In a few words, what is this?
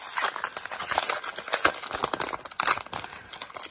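card pack wrapper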